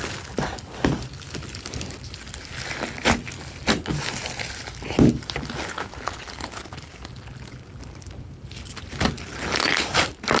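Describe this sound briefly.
Hands squishing and kneading glossy slime mixed with foam beads and sequins.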